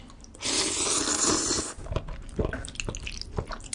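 Person slurping a mouthful of ribbon pasta in tomato sauce in one long, loud slurp about a second long, followed by wet chewing and lip-smacking.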